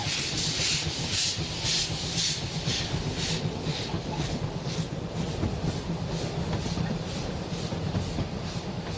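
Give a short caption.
Narrow-gauge steam locomotive 99 1782-4 pulling away and passing close by.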